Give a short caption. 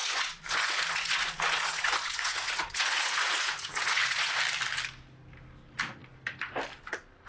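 Parchment paper being crumpled and crinkled by hand, in long stretches with short pauses, to soften it for lining a tart crust.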